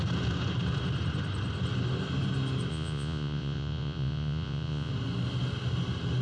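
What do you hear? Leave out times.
1971 Alfa Romeo 1750 GTV on the move, heard from a camera mounted on the outside of the body: a steady low rumble of wind on the microphone and road noise, with the car's running underneath.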